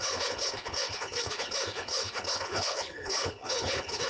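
A dog's squeaky toy squeaking rapidly and over and over, about four to five squeaks a second, as a Skye terrier presses and chomps on it.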